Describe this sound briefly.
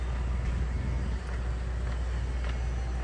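Steady low rumble of wind buffeting the microphone while riding a mobility scooter, with a few faint clicks and rattles.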